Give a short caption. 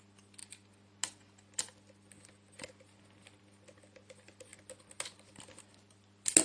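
Irregular small clicks and taps of a screwdriver turning out the screws that hold the hard drive bracket in a Lenovo Ideapad 100-15IBD laptop.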